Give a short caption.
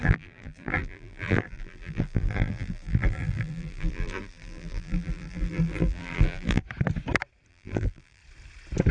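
Irregular crunching and sliding footsteps through wet, slushy spring snow, with knocks and rubbing against the camera.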